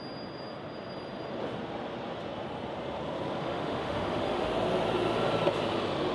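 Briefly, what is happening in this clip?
Red double-decker bus passing close by in street traffic.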